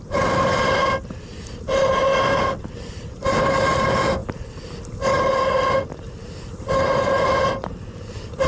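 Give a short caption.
Breaths blown through a long pipe into a wood cooking fire to fan the embers.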